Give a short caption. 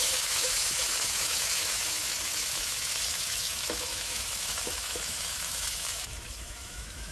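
Sliced onions, curry leaves and whole spices sizzling in hot oil in a wok, just put in to caramelize, stirred with a wooden spatula.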